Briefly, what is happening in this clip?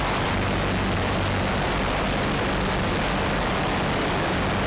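Legal Eagle ultralight's engine and propeller running steadily in flight: an even low drone under a loud rushing noise, picked up by a camera mounted on the airframe.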